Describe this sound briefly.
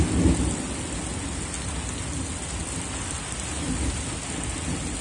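Steady rain hissing down throughout.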